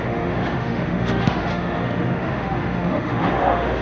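Steady low hum of a supermarket freezer aisle, with the store's background noise and faint voices, and a few light clicks a little over a second in.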